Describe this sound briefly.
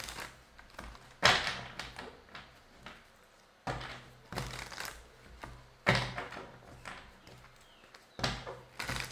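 Tarot deck being shuffled by hand close to the microphone.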